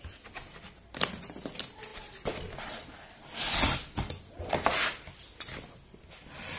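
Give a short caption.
A sheet of stiff duplex cardboard being handled and worked: faint, irregular rustling and scraping strokes.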